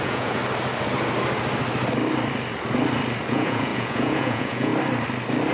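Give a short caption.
Bored-up Honda ADV scooter's single-cylinder engine running on its first start after the rebuild, idling steadily through an aftermarket muffler.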